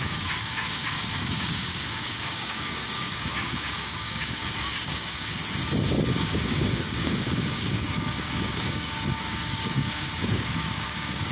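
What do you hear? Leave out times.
Steady hiss of wind and small waves washing on the shore.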